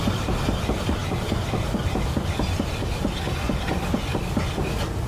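A handheld sharpening stone rubbed back and forth over the hard steel bevel of a hewing hatchet: a steady scraping of stone on steel in quick, even strokes.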